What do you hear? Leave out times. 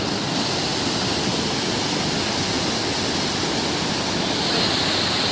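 Water pouring over a river dam's weir and churning in the pool below.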